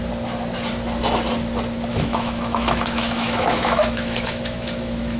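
Cardboard hobby box being opened by hand and its foil-wrapped trading card packs handled: scattered light taps and clicks, busiest a little past three seconds in, over a steady low hum.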